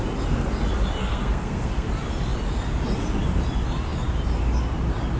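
Outdoor city-park ambience: a steady low rumble with faint, scattered bird chirps.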